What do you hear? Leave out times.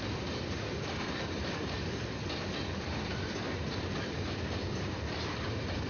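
Empty steel ore gondola wagons rolling past: a steady rumble of wheels on rail, with repeated clacks as the wheel trucks pass over the rail joints.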